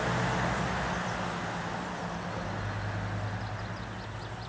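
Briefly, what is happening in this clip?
Road traffic passing.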